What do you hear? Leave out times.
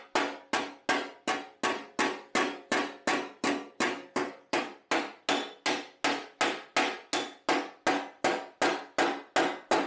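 Hammer striking the steel legshield bead of a Lambretta scooter against a square dolly block held behind it, knocking the kinks out of the splayed rubber-strip bead.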